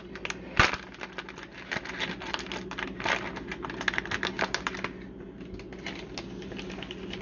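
Plastic minifigure blind bag crinkling as it is torn open and handled, with small plastic LEGO pieces clicking against each other; one sharper click about half a second in, and the clicking thins out past halfway.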